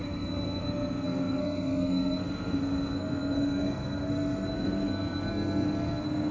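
Electric commuter train running, heard from the driver's cab: a whine from the traction drive rising slowly in pitch as the train picks up speed, over rumbling rolling noise. A faint steady high-pitched tone runs alongside.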